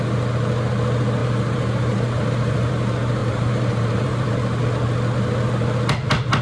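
Spray booth exhaust fan running with a steady motor hum and rush of air. Three light clicks come near the end.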